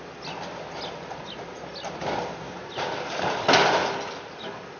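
A metal sign panel being lifted on a crane gives a loud rasping scrape and clatter about three and a half seconds in, with a smaller scraping rattle a little earlier. Through it runs a series of short, high, falling chirps, about two a second.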